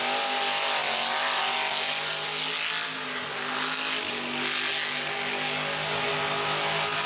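Lifted 4x4 mud truck's engine running at high revs as it powers through a mud pit. The pitch climbs sharply at the start, then holds high with a brief dip partway through.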